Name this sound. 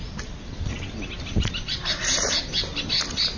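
birds, eating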